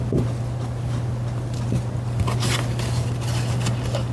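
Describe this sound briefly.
Soft scattered taps and light paper rustles as a small rubber stamp is inked on an ink pad and pressed onto paper tags, the tags shuffled by hand, over a low steady hum.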